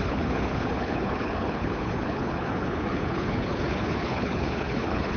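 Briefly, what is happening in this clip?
Several Alco diesel locomotives working past in a lashup, their engines running under a steady rumble of wheels on rail.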